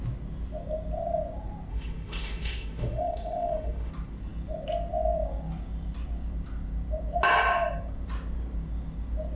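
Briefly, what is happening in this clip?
A dove cooing.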